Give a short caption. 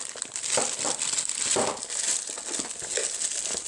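Plastic bags crinkling and rustling steadily as they are handled.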